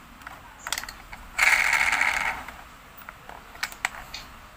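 Plastic toy train being handled in the hands: a few light clicks and knocks, with a brief scraping rustle about one and a half seconds in that lasts about a second.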